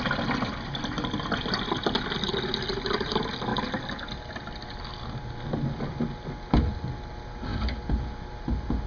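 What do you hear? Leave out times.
Gasoline being poured into a snowblower's fuel tank.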